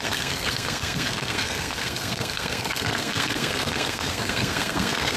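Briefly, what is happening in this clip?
Steady crackling rush of riding along a gritty path: tyres rolling over grit and leaves, with wind on the microphone.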